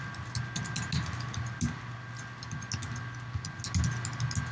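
Typing on a computer keyboard: faint, irregular keystrokes, with a few louder ones about a second in, near two seconds and near four seconds, over a faint steady hum.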